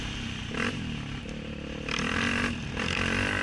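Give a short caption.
Honda CRF230 dirt bike's single-cylinder four-stroke engine under way, revving up and down as the rider works the throttle and gears. It holds steadier for a stretch.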